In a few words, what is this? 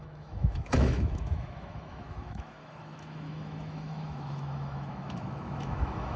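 car door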